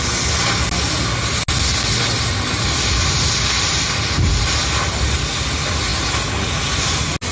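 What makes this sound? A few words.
hiss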